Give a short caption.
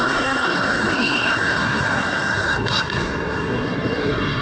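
Steady mechanical noise.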